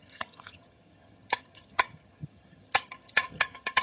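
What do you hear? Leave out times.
Small metal hand hoe chopping into waterlogged mud to dig a planting hole.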